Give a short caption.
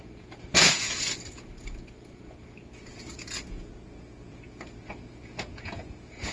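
A cat playing on carpet: scattered light clicks and scuffles.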